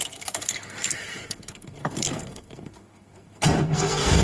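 Car keys jangling and clicking in the ignition of a 1972 Datsun Cedric, then about three and a half seconds in its carburetted engine turns over and starts, running and getting louder.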